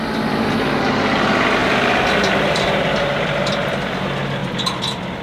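John Deere 2038R compact tractor's three-cylinder diesel engine running as the tractor drives past towing a bush hog. It grows louder to about one and a half seconds in, then slowly fades, with a few light metallic clicks near the end.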